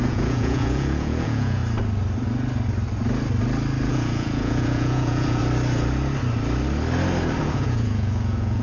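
Motorcycle engine running under way, its pitch dipping and climbing again twice as the throttle is eased off and reopened.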